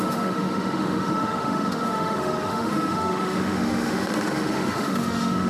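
Route bus heard from inside the cabin: a steady engine and road rumble with a constant whine above it.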